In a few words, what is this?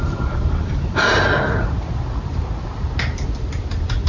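sigh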